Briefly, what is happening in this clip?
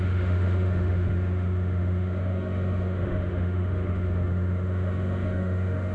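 A car's engine and road noise as it drives, a steady low drone with little change in pitch.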